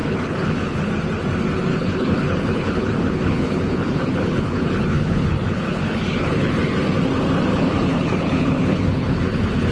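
GMC Sierra 3500HD's 6.6-litre Duramax V8 turbo-diesel idling steadily.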